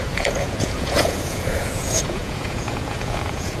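Light handling clicks from a fishing rod and spinning reel over a quiet background, with one sharp click about half a second in and a fainter one about a second later.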